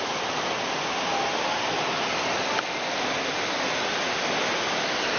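Steady rush of falling water, an even hiss that never lets up, with a brief click about halfway through.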